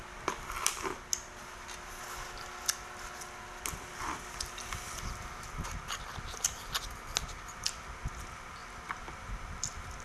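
A person chewing food with the mouth closed, close to the microphone: soft wet smacks and many sharp little mouth clicks scattered throughout.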